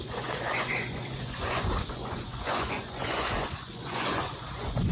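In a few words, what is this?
cattle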